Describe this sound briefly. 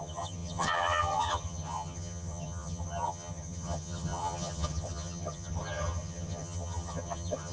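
Free-range chickens clucking and calling.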